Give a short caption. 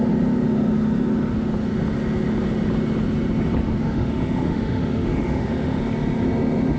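A 300 hp outboard motor on a centre-console boat accelerating.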